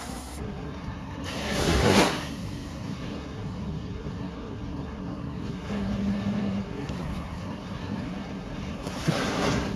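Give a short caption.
Small waves washing up onto a sandy beach, with the wash swelling and fading in several surges, and some wind on the microphone.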